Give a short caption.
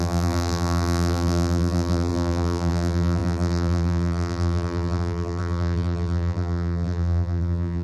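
GE ES44AC diesel-electric locomotives shoving at the rear of a loaded coal train: the engines run steadily under load and slowly fade as they move away.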